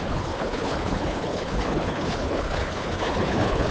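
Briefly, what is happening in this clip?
Sea waves washing against the rocks of a breakwater, with wind buffeting the microphone: a steady rushing noise with no separate events.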